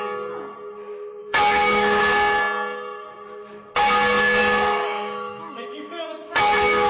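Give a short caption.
A single church bell rung full circle in its tower and heard close up in the bell chamber.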